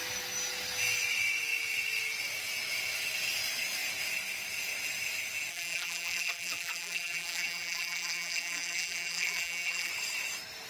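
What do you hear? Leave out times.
Electric angle grinder running and grinding metal, a steady high whine whose pitch sags and recovers as it bites.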